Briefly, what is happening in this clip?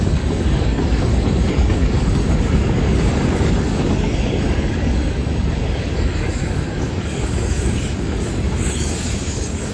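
Freight cars of a long manifest train rolling past at trackside.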